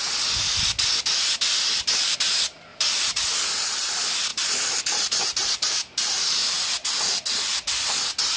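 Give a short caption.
Compressed-air touch-up spray gun hissing as it sprays thin etch primer.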